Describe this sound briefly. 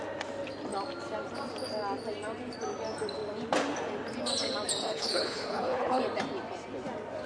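Sounds of a live youth basketball game in a large, echoing gym: a basketball bouncing on the hardwood court, with players' shouts and voices ringing through the hall.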